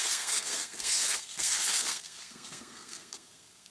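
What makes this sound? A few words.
rag wiping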